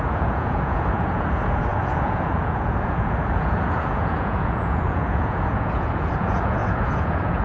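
Steady hum of distant city traffic across a high-rise apartment district, with a few faint high chirps in the second half.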